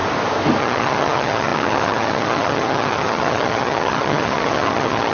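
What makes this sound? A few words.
noise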